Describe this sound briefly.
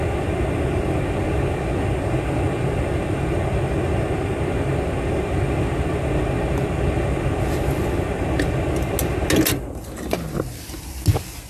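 Car engine idling steadily, heard from inside the cabin.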